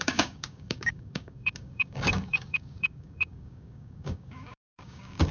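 Mobile phone keypad beeping as a number is dialled: a quick run of about seven short, high beeps over a second and a half, among soft clicks and a light knock.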